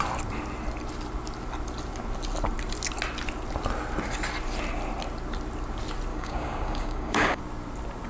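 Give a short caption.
Wooden spoon mixing rice with kimchi stew in a metal lunch box: scattered light scraping and clicks, with a couple of sharp knocks.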